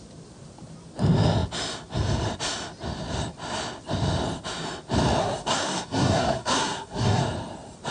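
Rapid heavy panting, about a dozen loud breathy puffs at roughly two a second, starting about a second in.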